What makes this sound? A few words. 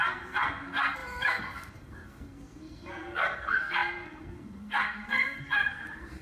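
puppy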